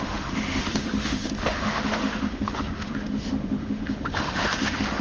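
Shallow water sloshing and splashing as men wade and work a fishing net, hands groping through weedy paddy-field water, with many small splashes and drips. A steady low hum runs underneath.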